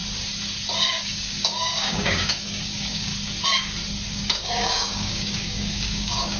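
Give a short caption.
Tokwa (firm tofu) sizzling steadily as it fries in a wok, stirred with a metal spatula.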